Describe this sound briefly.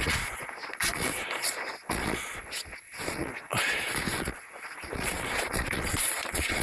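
Footsteps wading through deep, knee-high snow: an irregular run of soft crunching, swishing steps, with snow-laden branches brushing against the walker.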